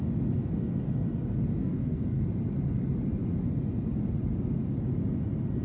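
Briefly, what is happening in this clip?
Steady engine and airflow noise inside the cabin of a Boeing 737-900, whose CFM56-7B engines are turning on the approach to landing.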